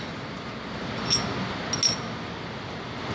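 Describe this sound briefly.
Metal parts clinking as a coil spring and shock absorber are handled and fitted together.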